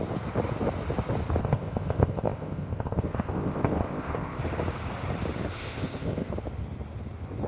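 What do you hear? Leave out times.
Baltic Sea surf breaking and washing up a sandy beach, with heavy wind buffeting the microphone.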